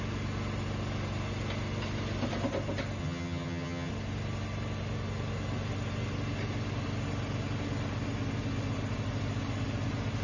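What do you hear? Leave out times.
Kubota K008-3 mini excavator's diesel engine running steadily while it digs.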